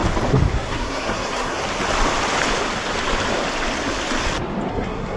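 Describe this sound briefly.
Wind on the microphone and sea waves washing on a shingle beach.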